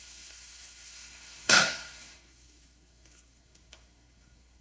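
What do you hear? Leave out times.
Hand hammer striking a rectangular punch held on a red-hot 3/8-inch round-bar horseshoe on the anvil, hot-punching nail holes.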